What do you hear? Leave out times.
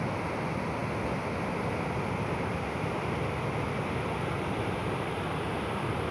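Waterfall rushing steadily and loudly, a constant noise of white water falling into a river pool.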